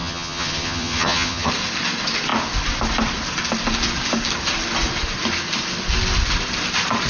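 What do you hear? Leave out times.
Salmon fillet sizzling steadily as it pan-sears in a frying pan, with sharp knife chops on a plastic cutting board as bell pepper is diced.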